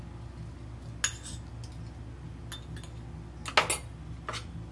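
A metal spoon clinking lightly against a small steel bowl and a ceramic plate while ground pepper is spooned onto prawns: a handful of scattered clinks, the loudest a quick double clink late on, over a low steady hum.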